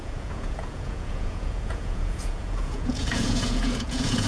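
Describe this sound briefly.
A few light clicks from setting up a dial indicator on a magnetic base.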